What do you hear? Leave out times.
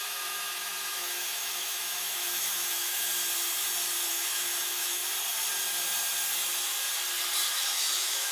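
A woodworking power saw, likely a sliding miter saw, running and cutting wood.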